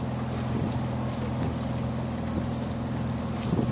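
Small canal day boat's engine running steadily at cruising speed, a low even hum.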